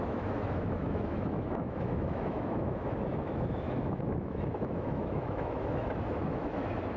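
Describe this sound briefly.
A freight train of double-stack container well cars passing close by at speed: a loud, steady rumble of steel wheels on the rails, with quick clicking and clatter as the wheels run over the track.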